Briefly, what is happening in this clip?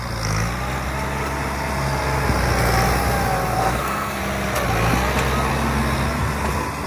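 Kubota farm tractor's diesel engine running under load as its front dozer blade pushes soil and rocks, with a wavering high whine rising and falling over the engine.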